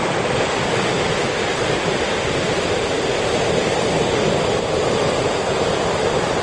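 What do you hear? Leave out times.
Ocean surf breaking and washing up a sandy beach: a steady, loud rush of waves.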